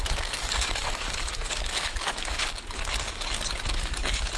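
Close, irregular crackling and rustling, like crinkled plastic wrap or handled material, over a steady wind rumble on the microphone.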